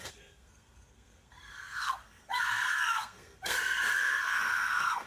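Screaming in fright at the sight of a masked clown: a short scream about one and a half seconds in, then two long, loud screams, the last held for over a second.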